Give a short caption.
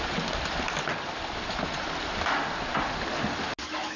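Water running, with a few short knocks and scrapes.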